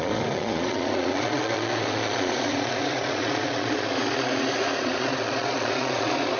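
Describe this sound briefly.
Turbocharged diesel four-wheel-drive pickup pulling a weight-transfer sled. The engine runs at a low, steady note.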